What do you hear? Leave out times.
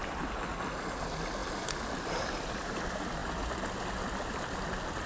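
Creek water rushing steadily through a small spill of whitewater.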